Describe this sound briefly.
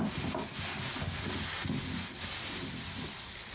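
Thin plastic shopping bag crinkling and rustling as it is handled and pulled open.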